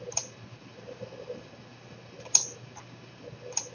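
Computer mouse clicking three times, short sharp clicks a second or two apart.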